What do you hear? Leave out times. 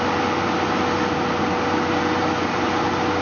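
C57-class steam locomotive standing in steam: a steady hiss with a constant whine and hum, unchanging throughout.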